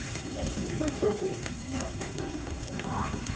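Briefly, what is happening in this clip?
Rice and egg sizzling on a hot steel teppanyaki griddle, with metal spatulas clicking and scraping against the plate as the rice is turned.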